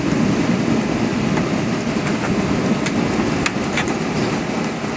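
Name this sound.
wind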